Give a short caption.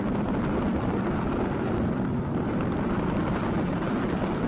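Snowmobile running steadily while riding, a loud continuous engine and track noise with a rumble.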